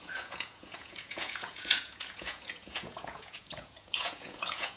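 Close-miked chewing of fresh Greek salad, crisp vegetables crunching in the mouth, with a few sharp clicks of a metal fork against the plate; the sharpest click comes about two seconds in.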